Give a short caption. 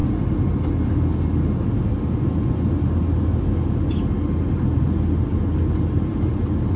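Cabin noise of a Boeing 757-200 airliner in descent: a steady low rumble of engines and airflow, with a few faint clicks here and there.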